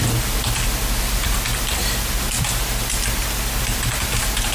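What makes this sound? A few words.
keyboard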